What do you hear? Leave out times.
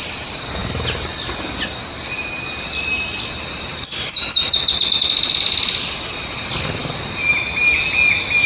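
Wild songbirds singing.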